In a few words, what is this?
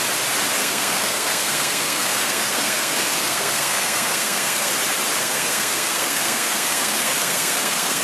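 waterfall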